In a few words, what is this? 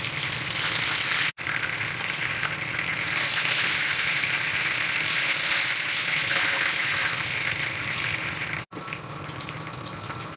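frying fish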